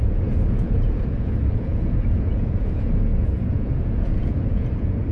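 Steady low rumble of a Boeing 787-9 heard inside the cabin as it rolls along a wet runway after landing: engine and tyre noise.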